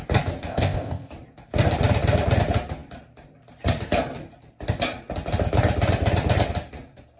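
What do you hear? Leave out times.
Speed bag being punched in fast runs, the bag drumming rapidly against its overhead rebound board.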